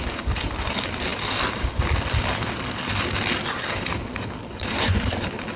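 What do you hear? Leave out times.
A paper wrapper crinkling and tearing as it is peeled off a chicken shawarma roll by hand.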